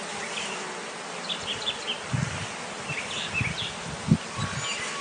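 Honeybees buzzing faintly around an opened hive, with a few irregular low thuds, the loudest about four seconds in.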